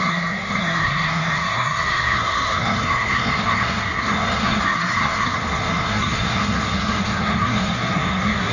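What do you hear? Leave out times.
A vehicle engine running steadily at an even, unchanging pitch.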